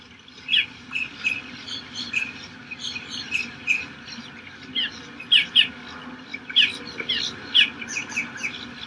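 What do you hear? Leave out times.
Several birds chirping and calling.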